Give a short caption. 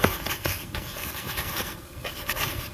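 Brush scrubbing oil paint onto a stretched canvas in short strokes: a soft, scratchy rustle with irregular small ticks.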